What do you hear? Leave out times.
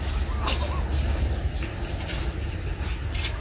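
Puppies nursing from their mother: a few faint short squeaks and scattered small clicks over a low steady rumble.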